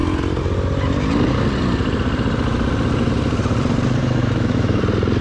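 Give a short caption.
Dirt bike engines running under throttle as the bikes ride an off-road trail.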